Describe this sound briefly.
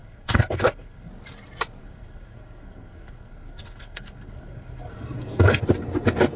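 Household items and plastic containers being handled, knocked together and set down.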